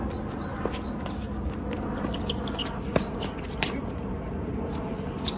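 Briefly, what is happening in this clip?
Tennis racket strikes in a doubles rally on a hard court.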